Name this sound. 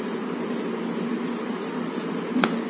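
pencil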